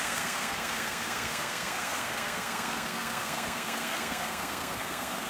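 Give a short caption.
Inland motor cargo barge passing close by: a steady rush of water and wind, with a faint low hum of its diesel engine.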